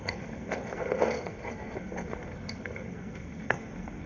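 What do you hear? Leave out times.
A cat crunching dry kibble.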